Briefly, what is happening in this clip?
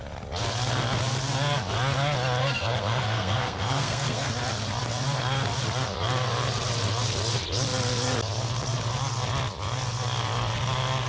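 Gas-powered string trimmer running hard while cutting tall grass, its engine speed stepping up and down as the throttle is worked.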